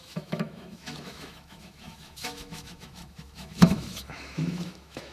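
Pliers working the metal retaining clip that holds the brake hose at a rear brake caliper: a few light clicks, then one sharp metallic click about three and a half seconds in.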